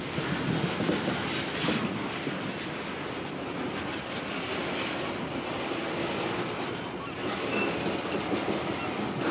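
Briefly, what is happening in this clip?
Loaded covered hopper cars of a freight grain train rolling past, wheels clicking over rail joints.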